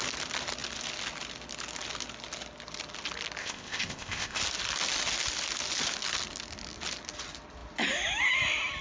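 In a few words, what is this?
plastic wrapping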